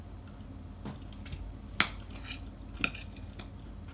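A metal fork clinking and scraping on a ceramic plate while cutting a piece of cake. There are a handful of light, faint clinks, the sharpest about two seconds in.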